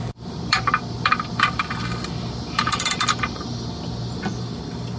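Sharp metallic clicks and a quick rattle from the steel drain plug and hand tools being worked at the oil pan as the drain plug is reinstalled: a few separate clicks, then a fast run of about eight clicks around three seconds in.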